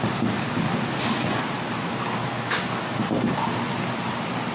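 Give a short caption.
A cutting horse's hooves thudding irregularly in soft arena dirt as it stops, turns and shifts.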